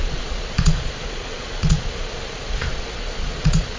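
About six faint, separate clicks of a computer mouse and keyboard, spread out over a few seconds above a low room hiss.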